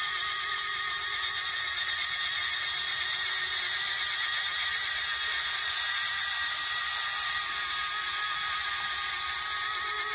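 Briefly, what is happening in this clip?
Electric wing-folding mechanism of an RC F4U Corsair model, its small gear motors whining steadily as the wings swing out from folded to extended.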